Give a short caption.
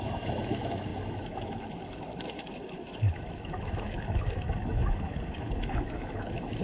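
Underwater ambient noise picked up by a submerged camera: a steady, muffled low rushing of water, with an occasional soft thump.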